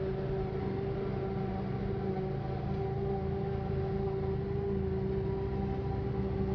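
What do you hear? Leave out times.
A Krone BigX forage harvester chopping grass while a Fendt Vario tractor and trailer run alongside, making a steady, loud machinery drone.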